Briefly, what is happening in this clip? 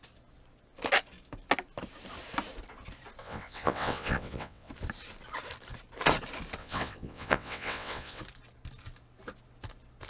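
Cardboard trading-card box being torn open and its foil-wrapped packs handled and stacked: a long, irregular run of crinkles, crackles and short rips.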